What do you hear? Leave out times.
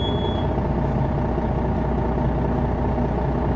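MCI D4000 coach's Detroit Diesel Series 60 engine running steadily under way, heard aboard the bus.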